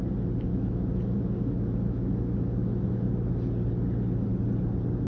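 Store room tone: a steady low hum, with a couple of faint ticks.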